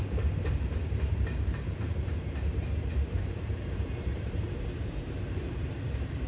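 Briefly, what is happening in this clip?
Double-stack intermodal freight cars passing at speed: a steady low rumble of steel wheels on rail.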